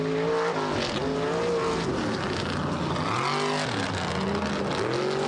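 Mega truck engines running hard at high revs during a head-to-head run, the engine note climbing in pitch and falling back several times.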